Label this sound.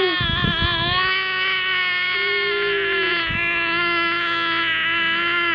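child's voice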